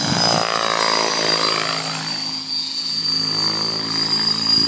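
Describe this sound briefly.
Logo 800 electric radio-controlled helicopter flying 3D aerobatics: a steady high whine from the drive, under the chop of the rotor blades.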